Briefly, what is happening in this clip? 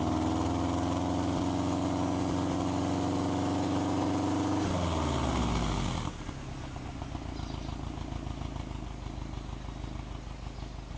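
Subaru Impreza WRX STI's turbocharged flat-four boxer engine heard at the exhaust tip.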